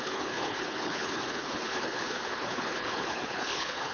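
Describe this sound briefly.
New York City subway train pulling into an underground station: a loud, steady rumble with clattering wheels and a thin steady whine.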